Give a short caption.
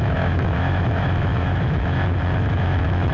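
APBA 5-litre inboard racing hydroplane's V8 engine running loud and steady at a constant pace, heard from the open cockpit, with no rise or fall in revs.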